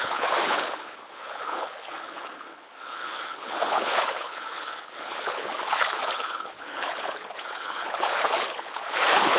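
Water swishing and splashing in repeated surges every second or two, from movement through the reedy shallows of a lake, with a faint steady high hum underneath.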